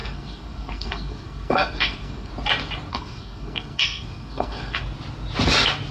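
Irregular metallic clinks and knocks from a barbell handled during curls, the loudest about five and a half seconds in.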